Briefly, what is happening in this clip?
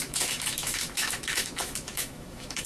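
Plastic cello trading-card pack being slit open and the cards pulled out: crinkling and crackling of the wrapper in quick sharp ticks.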